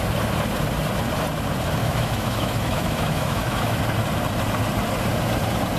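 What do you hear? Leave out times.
New Holland 8070 combine harvester running steadily as it cuts rice: a continuous engine drone with a low hum.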